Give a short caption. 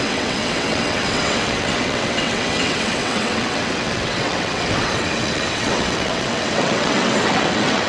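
Steady construction-site din.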